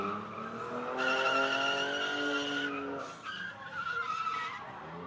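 BMW E46 3 Series drift car sliding under power: the engine is held high while the rear tyres squeal steadily. The squeal cuts off about three seconds in, and the engine and tyre noise then go on more unevenly, with the revs rising again near the end.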